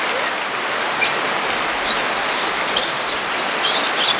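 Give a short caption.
Steady watery hiss at a steaming hot-spring pool, with brief high chirps scattered through.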